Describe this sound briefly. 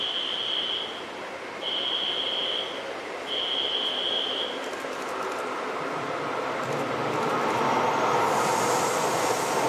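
Freight train hauled by a Taiwan Railway E500 electric locomotive running through a station without stopping: a rising rumble of wheels on rail that grows loud as the wagons go by, with clacking over the rail joints.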